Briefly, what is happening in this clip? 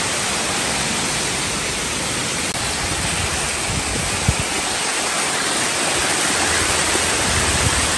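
Waterfall water rushing steadily, an unbroken hiss of falling water.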